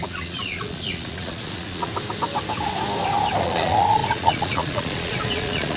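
Chickens clucking, with a quick run of clucks about one and a half seconds in and a longer, rasping call around two and a half to three and a half seconds in, over many short, high, falling chirps.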